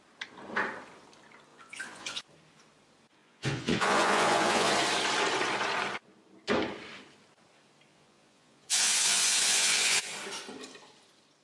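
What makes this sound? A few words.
running water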